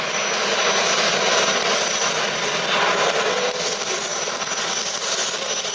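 Jet noise from an Airbus A380's four turbofan engines as the airliner banks away overhead: a steady rushing sound with a thin high whine, fading over the last couple of seconds as it recedes.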